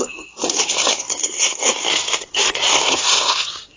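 Clear plastic wrap crinkling and crackling in irregular bursts as hands handle it and pull it from a new aluminium camp kettle.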